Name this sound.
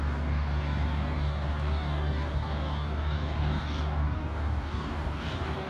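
engine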